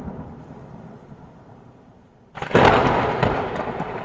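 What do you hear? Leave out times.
Thunder: a low rumble that starts suddenly.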